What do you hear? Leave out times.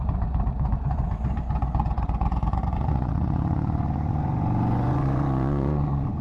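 Indian Thunderstroke V-twin with Stage 2 kit and slip-on exhausts with Zombie baffles, heard from the rider's seat. It runs at a steady cruise with wind buffeting the microphone.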